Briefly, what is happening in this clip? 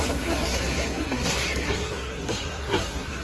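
Freight train cars rolling past close by: a steady low rumble with wheels clacking over the rail joints, as covered hopper cars give way to tank cars.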